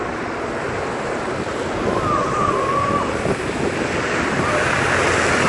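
Red double-decker bus approaching and passing on a wet road: a rush of engine and tyre noise that grows louder toward the end, with a brief high squeal about two seconds in.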